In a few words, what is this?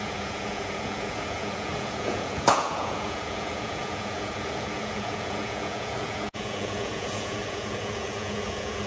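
cricket bat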